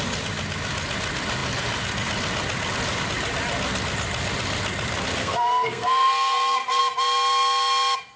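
A small engine runs steadily. About five and a half seconds in, a steam traction engine's whistle blows a multi-note chord for about two and a half seconds, with a couple of brief breaks, then cuts off sharply.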